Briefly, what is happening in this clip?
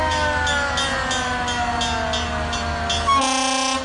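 Fire truck sirens slowly falling in pitch.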